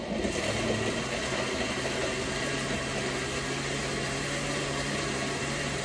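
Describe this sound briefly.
Countertop blender running steadily, blending a fruit drink.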